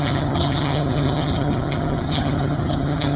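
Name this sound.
paper wrapper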